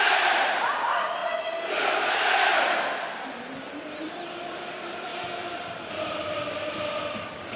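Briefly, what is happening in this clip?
Football stadium crowd chanting and cheering, rising in three loud swells before settling to a lower din.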